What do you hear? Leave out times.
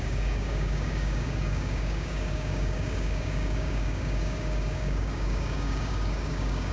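Steady low rumble of city background noise.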